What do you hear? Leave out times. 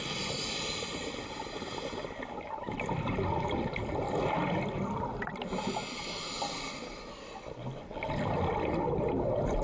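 Scuba diver breathing through a regulator underwater.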